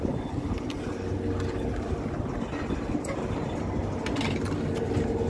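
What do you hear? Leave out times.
Fixed-grip quad chairlift's station machinery running with a steady mechanical hum, with a few sharp clicks and knocks as chairs pass through the station.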